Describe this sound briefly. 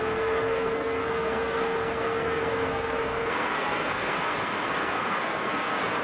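Steady running-engine noise from military vehicles and equipment.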